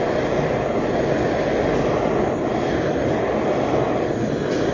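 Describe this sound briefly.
Handheld butane torch flame burning steadily with an even rushing noise as it scorches a pine log slice.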